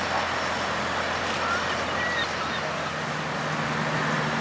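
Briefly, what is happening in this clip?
Engine of a Thwaites lifeboat launch vehicle running as it drives over a shingle beach.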